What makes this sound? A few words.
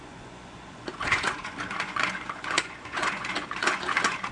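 spinning top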